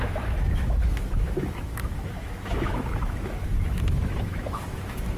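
Wind rumbling on the microphone over water lapping against a small boat's hull, with scattered light ticks and knocks.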